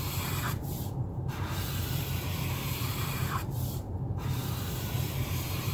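Chisel tip of a brand-new Caliart alcohol marker rubbing across paper in long back-and-forth strokes, giving a steady scratchy hiss. It breaks off briefly about every three seconds as the tip lifts at the end of a stroke, with a short squeak just before each break.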